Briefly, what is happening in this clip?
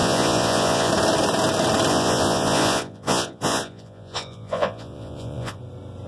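Pneumatic impact wrench hammering on a rusted fuel-tank strap bolt.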